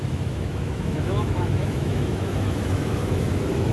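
Steady low rumble of road traffic on a busy city street, with a faint voice briefly about a second in.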